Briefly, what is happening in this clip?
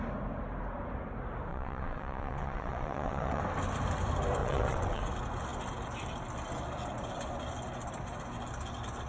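Road traffic going by on a street.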